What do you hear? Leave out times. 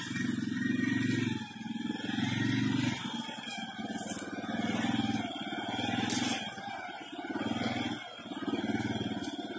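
CFMoto CForce 600 ATV's single-cylinder engine running under throttle while riding.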